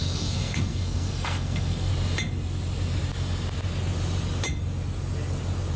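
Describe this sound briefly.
Hammer blows on a steel pipe used as a drift, driving a bearing down onto an electric fan motor's shaft.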